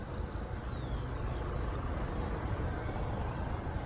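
Low, steady rumble of an F/A-18 Hornet's twin jet engines as the fighter comes in to land, growing slightly louder as it nears touchdown.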